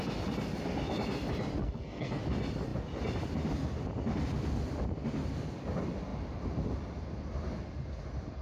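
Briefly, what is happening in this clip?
A container freight train hauled by a JR Freight EF210 electric locomotive passes through a station at speed.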